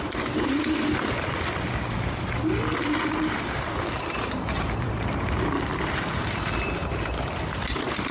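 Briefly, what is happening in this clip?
Dualtron Ultra electric scooter riding over a rough dirt trail: a steady rolling rush with frequent sharp knocks and rattles as the scooter hits bumps.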